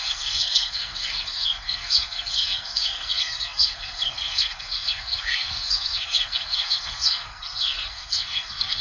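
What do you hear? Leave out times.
Many small birds chirping continuously, a steady twittering chatter with an occasional higher chirp standing out.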